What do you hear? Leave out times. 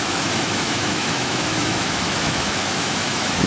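Steady rush of a river's whitewater pouring over a standing play wave.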